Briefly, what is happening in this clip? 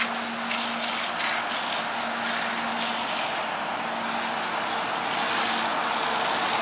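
Fire hose spraying water onto a burning truck: a steady hiss over the steady hum of an engine running.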